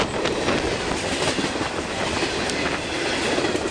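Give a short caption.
Freight cars of a mixed train (autoracks, tank cars) rolling past close by at speed. A steady rolling rattle, with the wheels clicking over the rail joints again and again.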